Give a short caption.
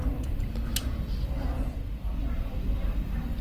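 A few light clicks and taps of small grinder parts being handled and fitted.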